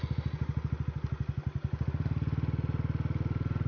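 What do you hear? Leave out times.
Honda Super Cub C125's single-cylinder four-stroke engine running through a Yoshimura GP-MAGNUM Cyclone muffler while the bike is ridden.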